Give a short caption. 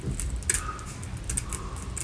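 Small scissors snipping through the lace of a lace-front wig along the hairline: several faint, irregularly spaced clicks.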